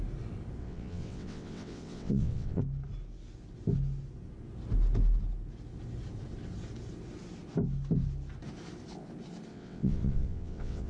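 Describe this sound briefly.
A cloth rubbing oil into a wooden axe handle and over the axe head, with a string of knocks and thumps as the axe and oil bottle are handled and set down on the wooden workbench.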